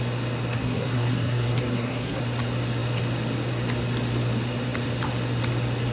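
Keystrokes on a laptop keyboard, about ten sharp, irregular clicks while an IP address is typed, over a steady low hum.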